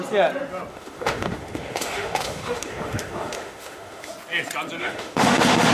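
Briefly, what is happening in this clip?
Bursts of automatic gunfire from a close-quarters training assault.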